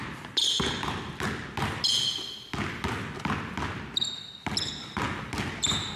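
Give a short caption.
A basketball bouncing on a hardwood gym floor during play, with repeated short high sneaker squeaks as players cut and plant their feet.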